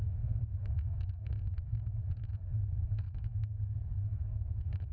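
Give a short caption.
Polaris Sportsman 570 EPS ATV's single-cylinder engine running steadily at trail speed, a low rumble, with frequent short knocks and rattles as it rides over a gravel track.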